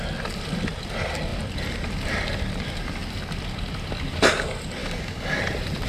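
Cyclocross bike being raced over wet, muddy ground, with wind rumbling steadily on the microphone and the bike rattling and clicking. One sharp clack comes a little past halfway, and a few smaller clicks near the end.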